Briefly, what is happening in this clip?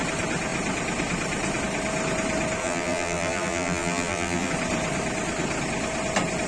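Falcon silage baler and wrapping machine running under engine power.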